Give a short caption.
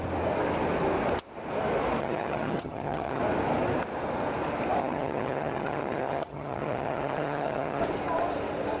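Murmur of a large crowd massed in a street, many indistinct voices blending with no clear words.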